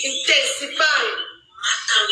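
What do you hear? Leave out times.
A woman talking in a high, lively voice through the audio of a screen-recorded phone live stream.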